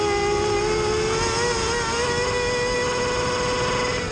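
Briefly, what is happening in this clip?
Mini late model dirt-track race car's engine running hard, heard from inside the cockpit.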